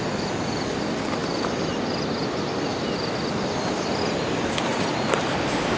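Steady outdoor rushing noise with a faint insect chirping in short high trills about once a second through the first half, then a few light clicks and rustles around four and a half to five and a half seconds in.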